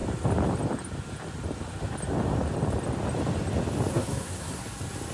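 Heavy dump truck's diesel engine running steadily while the hydraulic hoist tips the gravel-laden bed. From about three and a half seconds in, gravel starts sliding out of the tailgate, adding a rushing hiss over the engine.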